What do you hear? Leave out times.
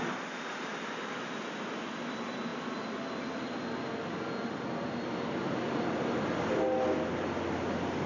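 NJ Transit Comet V passenger coaches rolling past at close range, wheels clacking over the rails.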